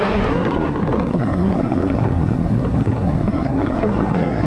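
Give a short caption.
DJI Phantom quadcopter's motors and propellers buzzing in flight, heard from its own onboard camera.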